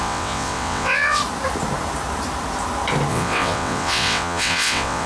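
Domestic cat meowing once, a short call about half a second in. A few light clicks and rustles of LEGO bricks being handled follow in the second half.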